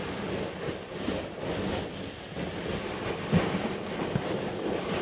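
Hands rummaging through packing material in a large cardboard box: a continuous rustle, with a couple of sharp knocks just past halfway.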